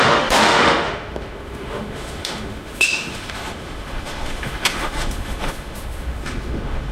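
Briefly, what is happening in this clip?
Three gunshots in quick succession.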